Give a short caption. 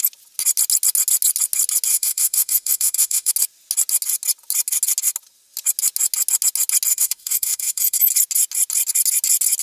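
Hand file rasping across the steel head of an old fireman's axe held in a vise, in quick repeated strokes.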